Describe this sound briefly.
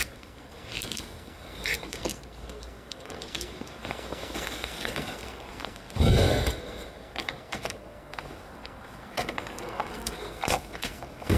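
Plastic laptop bottom cover and chassis being handled: two short scraping rustles.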